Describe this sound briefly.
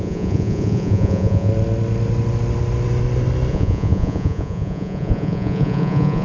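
Sport motorcycle engine running under power through curves, its pitch climbing slowly.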